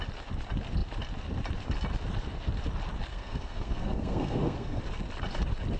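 Wind buffeting the microphone of a chest-mounted action camera on a bicycle moving along a dirt road, with the tyres rolling over sand and gravel and scattered clicks and rattles from the bike.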